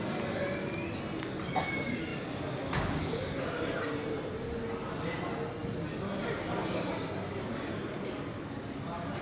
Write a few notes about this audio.
weekend, people gathering at a place in the old town